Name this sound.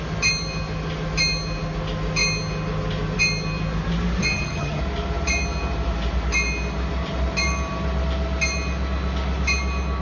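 diesel locomotive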